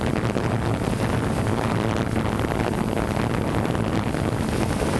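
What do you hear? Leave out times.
Quadcopter drone's propellers and motors running with a steady hum and rushing air.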